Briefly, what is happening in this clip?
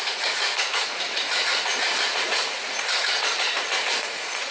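JR West 227 series electric train running slowly past under a 25 km/h speed restriction.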